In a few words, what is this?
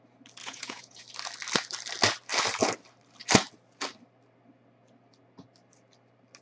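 plastic wrapper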